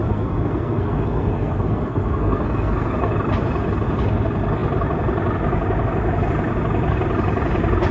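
Class 37 diesel locomotive's English Electric V12 engine running at a distance, a steady low rumble that builds a little from about two and a half seconds in.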